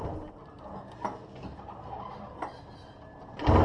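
1000cc Arctic Cat engine in a hill-climb bike revved in short throttle blips: one fading just after the start and another near the end, with a few sharp clicks between. It is running with a mercury-filled balancer fitted to its crankshaft to cure severe vibration.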